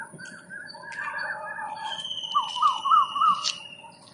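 Birds calling: one bird repeats a short rising-then-falling note three times in quick succession around the middle, among other faint chirps, over a thin, steady, high-pitched whine.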